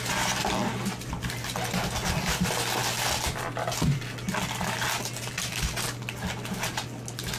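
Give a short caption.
Foil wrappers of 2020 Bowman Draft baseball card packs crinkling and tearing as a cardboard box is opened and the cards handled.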